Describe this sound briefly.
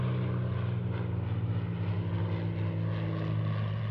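A Boeing 777-300ER's GE90-115B turbofan engines running as the jet taxis.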